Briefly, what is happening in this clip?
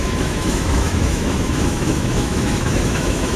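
Freight train cars rolling past on the rails in a steady rumble.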